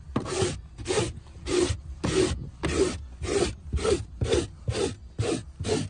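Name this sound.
carpet scrubbing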